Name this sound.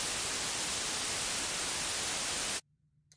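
static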